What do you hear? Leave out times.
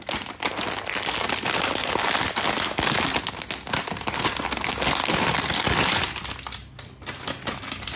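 Plastic-foil C-Top snack packet being crinkled and torn open by hand.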